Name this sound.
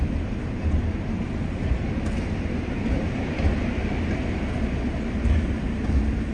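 car engine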